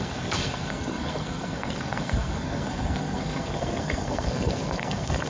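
A pot of braised beef with carrots bubbling at a simmer, with small pops from bursting bubbles scattered through a steady hiss.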